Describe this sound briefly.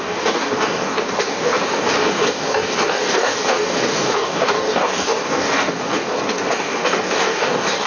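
Passenger railcar wheels rolling past close by, clicking over rail joints in a dense clickety-clack.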